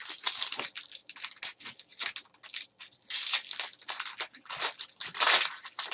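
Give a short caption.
Foil wrapper of a 2013 Bowman Chrome baseball card pack being torn open and crumpled by hand.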